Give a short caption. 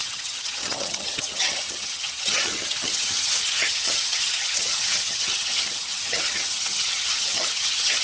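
Nasi goreng (rice with petai beans) sizzling steadily in an oiled wok while a metal spatula stirs it, scraping and clinking against the pan many times.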